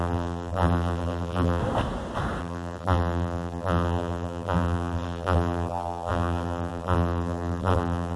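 Step team stepping: synchronized foot stomps and hand claps from a group of steppers in a steady beat, about one heavy hit every 0.8 seconds.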